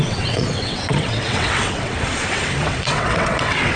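Split kindling catching fire in a metal fire bowl, lit with a long lighter: a few soft knocks early, then two sharp clicks or snaps about three seconds in, over a faint steady background hum.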